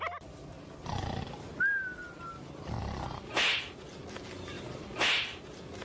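Two loud rasping roars, like a big cat's, about a second and a half apart, with a short falling squeal a little before them.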